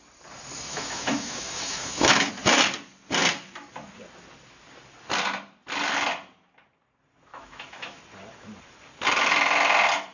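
Pneumatic wrench running in several short bursts on the rear leaf-spring mounting bolts, the longest burst near the end.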